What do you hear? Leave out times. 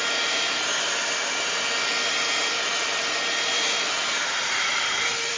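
Small electric air blower running steadily, air rushing from its nozzle over a steady motor whine, pushing wet acrylic paint outward into a bloom.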